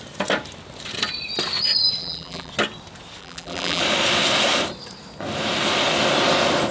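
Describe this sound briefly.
Three long blows through a metal fire-blowing pipe into the embers of a fire pit, each a breathy rush of air, the last one the longest. The blowing is stoking the embers up into flame. Before the blows come a few sharp knocks.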